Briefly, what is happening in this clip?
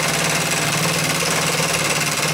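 Cyldon 13-2 toy steam engine running with a steady mechanical clatter as it drives a stepper-motor generator.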